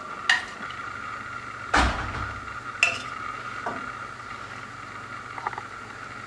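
A metal spoon clinking and knocking against a pot of sugar syrup about six times as it is stirred, with one heavier knock about one and a half seconds in.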